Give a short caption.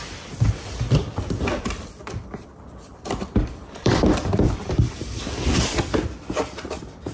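Cardboard product box being handled and opened: scuffing and rubbing of card against card and hands.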